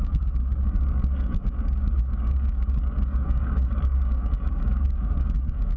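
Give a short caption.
Steady low rumble of wind buffeting and tyre-on-asphalt road noise picked up by a bicycle-mounted GoPro while riding.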